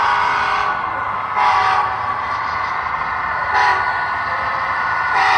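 Model diesel locomotive's sound-decoder horn blowing the grade-crossing signal: a long blast, a second long blast about one and a half seconds in, a short toot about three and a half seconds in, and a final long blast starting near the end.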